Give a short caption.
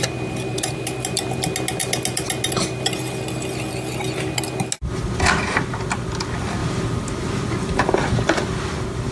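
A wire whisk beating batter in a bowl: quick runs of metal clinks against the bowl's side.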